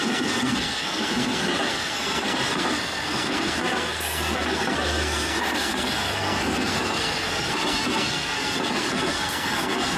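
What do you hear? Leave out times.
Container wagons of a high-speed freight train running past, their wheels clacking in an even rhythm over the rail joints.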